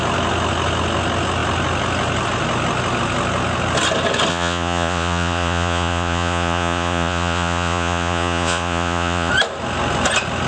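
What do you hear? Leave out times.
IHI 35N-3 mini excavator's 26.7 hp Yanmar diesel running steadily while the boom, arm and bucket are worked and the machine slews. A few sharp knocks break in.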